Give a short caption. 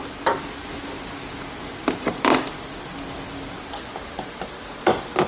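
Plastic trim clips being pried out of a car's plastic underbody tray, giving irregular sharp clicks and knocks of tool on plastic.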